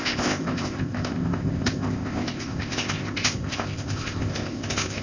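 Plastic bag of shredded cheese crinkling and rustling as it is handled and poured, an irregular string of crackles, over a steady low hum.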